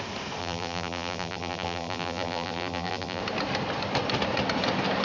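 Miniature live-steam locomotive hauling a loaded passenger car past on a ride-on track: a rapid clicking of wheels on the rails with the engine's steam exhaust, growing louder as it comes close.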